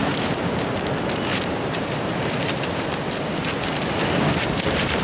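Steady wash of surf and wind at the sea wall, with a rapid pattering of light ticks from about half a second in until near the end.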